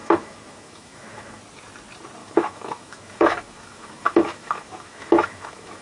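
A metal spoon stirring raw eggs into a wet, grated beetroot mash in a bowl: irregular clicks and knocks of the spoon against the bowl, with soft squelching from the mixture.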